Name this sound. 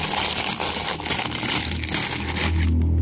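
plastic wrapping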